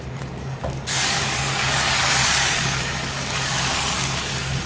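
Steady hiss from a hot iron kadai on a lit gas burner as the appam batter cooks. It starts abruptly about a second in.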